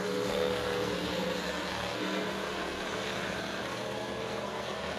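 Several Renegade-class dirt-track race cars running hard in a pack on a clay oval, their engines making a steady, loud drone that swells about half a second in as the cars pass close and then eases as they pull away.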